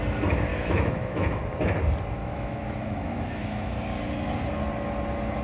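A motor running steadily over a low rumble, its hum settling to an even pitch about two and a half seconds in, with a few soft knocks in the first two seconds.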